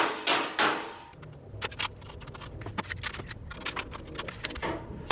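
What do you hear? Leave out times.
Clanking and knocking of sheet-steel tool cart parts and hardware being handled and fitted together, many sharp metallic knocks in quick runs, some briefly ringing.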